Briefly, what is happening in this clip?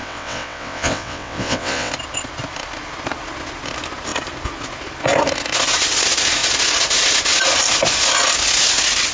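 Camp cooking gear being handled on a wooden crate: scattered knocks, clicks and clinks as a gas canister, a small folding stove and a nested metal cook pot are set down and fitted together.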